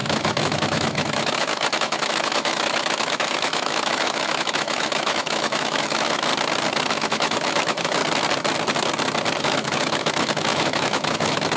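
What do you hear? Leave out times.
Supercharged nitro-burning engine of a vintage AA/FA fuel altered drag car running loudly at a cackle.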